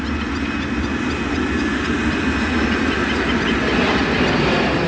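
Loud, steady rumble of passing heavy vehicle traffic, swelling a little about four seconds in.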